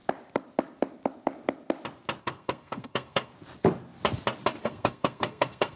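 Rapid knocking, about five sharp knocks half a second in several runs with short breaks, the loudest knock about three and a half seconds in.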